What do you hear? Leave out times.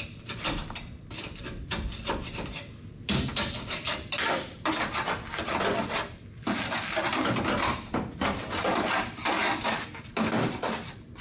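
Metal putty knife scraping old dirt-caked tar off the painted steel inner fender of a 1974 Ford Bronco, in quick irregular strokes.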